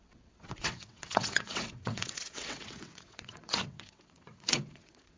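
Pink slime being pressed and kneaded by hand: a run of sticky crackles and squelches starts about half a second in, followed by two single pops about a second apart near the end.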